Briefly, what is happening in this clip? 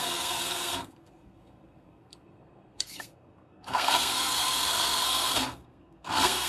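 A 1/10-scale D1RC D110 Defender RC crawler's electric motor and gearbox spin its wheels freely in the air with a steady whine.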